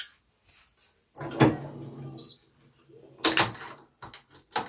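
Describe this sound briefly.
Badminton racket being strung with Yonex BG80 string: a few sharp knocks and clicks from the stringing work.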